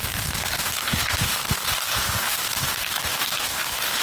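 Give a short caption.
Lamb sizzling in a wide metal pan over a wood fire.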